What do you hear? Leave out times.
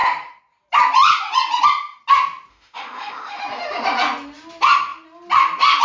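A dog screaming and yelping in a run of high-pitched cries.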